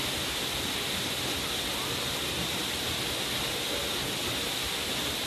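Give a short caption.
Waterfall pouring onto rocks and into a plunge pool: a steady, unchanging rush of water with a bright, hissy edge.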